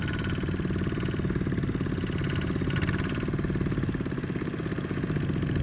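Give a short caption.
Kubota ZT155 single-cylinder diesel engine of a two-wheel walking tractor running under load as it drags a loaded trailer through mud.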